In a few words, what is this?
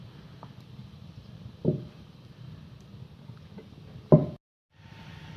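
rolling pin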